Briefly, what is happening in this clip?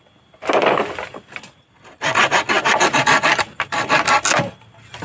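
Bamboo poles being sawn by hand.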